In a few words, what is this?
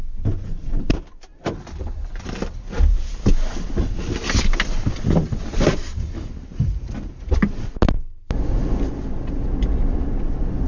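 pickup truck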